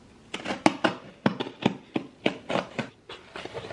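A cardboard shipping box being slit open with a knife and its flaps pulled apart: a quick run of about a dozen short, sharp rips and scrapes, starting about half a second in and stopping shortly before the end.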